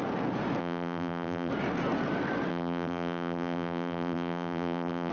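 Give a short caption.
Steady road and engine noise of a car driving fast, heard from inside the car, with faint whines that slide up and down.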